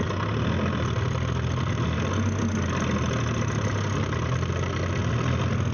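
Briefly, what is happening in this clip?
Diesel engines of a Sonalika DI 42 and a Mahindra Yuvo 575 tractor running under load as one tows the other, stuck in deep mud, with a chain, the engine pitch wavering as they work.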